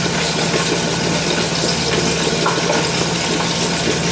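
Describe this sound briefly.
Steady watery hiss of food cooking on the stovetop, over a low steady hum.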